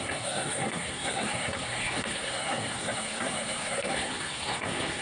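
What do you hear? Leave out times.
Footsteps on a wooden walkway: irregular light knocks.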